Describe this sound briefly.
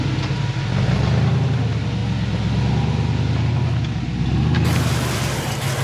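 Rock-crawling buggy engine running at low speed, revving up and easing off as the buggy works over the rocks.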